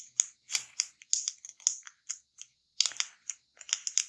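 Thin kami origami paper being folded and creased by fingers: a run of small, irregular crisp crackles and ticks, busiest about three seconds in.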